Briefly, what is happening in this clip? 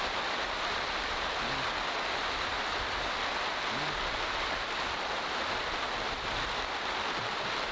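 Heavy downpour.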